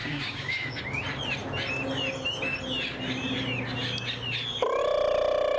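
Caged Chinese hwamei (Garrulax canorus) chirping and calling in quick, short whistled notes. About five seconds in, a loud, long, steady tone, slowly falling in pitch, starts suddenly and drowns them out.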